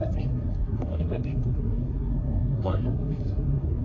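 Steady road and engine rumble heard inside the cabin of a moving car, with brief snatches of voice.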